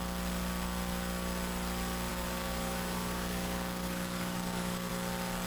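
Steady electrical mains hum, a buzzy stack of tones, over a faint even hiss.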